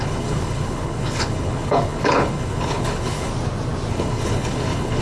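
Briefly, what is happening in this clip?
Scattered clinks and light knocks of a steel saw blade and its wooden handle being handled on a workbench as the handle is fitted back onto the blade and a saw screw is put in, over a steady low hum.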